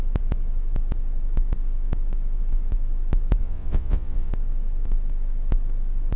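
Steady low hum under an even hiss, with sharp irregular crackling clicks several times a second.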